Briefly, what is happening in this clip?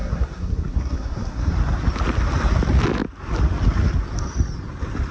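Strong wind buffeting the microphone over the rush and splash of water along the hull of a Contessa 26 sailboat heeled over and sailing fast through rough seas.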